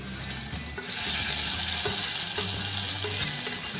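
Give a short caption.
Tempering for a fish curry: onions and curry leaves fried in hot coconut oil are tipped from a frying pan into a clay pot of curry.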